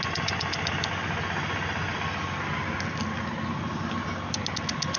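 A person calling a cat with rapid clicking calls, about eight short clicks a second, in two runs: one in the first second and one starting near the end. A steady low hum of distant traffic runs underneath.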